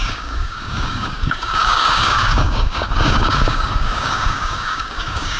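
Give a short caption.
Skis scraping and chattering over snow on turns, with knocks from bumps and a low rumble on the microphone.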